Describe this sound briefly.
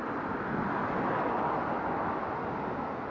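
Street traffic passing.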